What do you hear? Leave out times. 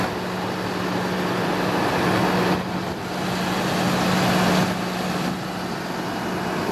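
Steady outdoor rushing noise of road traffic and wind.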